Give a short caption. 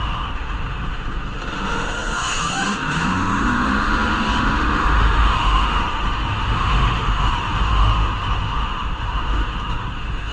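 Dirt bike engine under way, its pitch rising and falling again and again as the throttle is opened and shut, over a constant low rumble of wind on the bike-mounted microphone.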